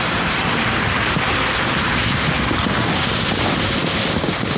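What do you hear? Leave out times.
Plastic saucer sled scraping over crusty snow as it is towed, a steady rushing scrape dotted with many small crunches and crackles.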